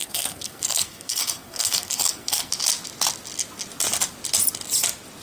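Light clicks and scrapes of a spy pen's metal and plastic parts being twisted and screwed together by hand, an irregular run of small ticks, a few each second.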